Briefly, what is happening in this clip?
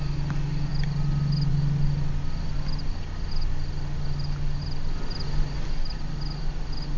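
Insects chirping in a steady, evenly pulsing high trill over a low droning hum, with a few sharp clicks.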